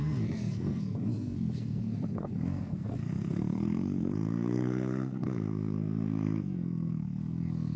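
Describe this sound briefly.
Quad bike (ATV) engine running hard under acceleration across sand.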